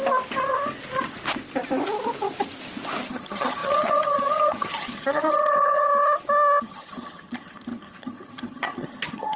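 Hens clucking and calling as they crowd around a waterer. A loud, drawn-out call about five and a half seconds in, broken once, stands out over the steady clucking.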